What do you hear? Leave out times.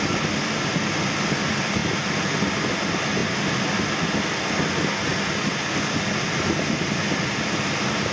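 Steady rush of air over a Schempp-Hirth Duo Discus glider in flight, heard from inside the closed cockpit.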